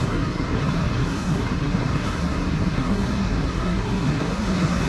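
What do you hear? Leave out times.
Steady road and traffic noise from a car driving.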